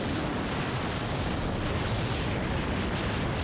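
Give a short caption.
Yamaha YZ144 two-stroke motocross bike ridden down a dirt straight, its engine buried in a heavy rush of wind on the helmet-mounted microphone.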